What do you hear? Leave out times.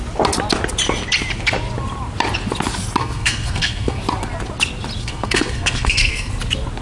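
Tennis ball being hit back and forth on an outdoor hard court: an irregular run of sharp pops from racket strings striking the ball and the ball bouncing on the court surface.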